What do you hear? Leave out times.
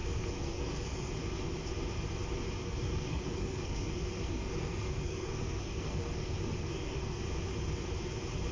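Steady running noise of a TER regional train heard from inside the passenger carriage while it travels, a low even noise with no breaks.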